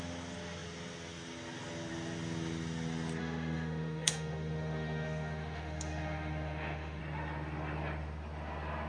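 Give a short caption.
A low, steady mechanical drone made of several held tones.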